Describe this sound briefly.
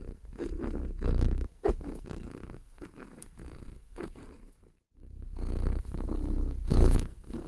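Domestic cat purring: a fast rumbling pulse that swells and eases with each breath.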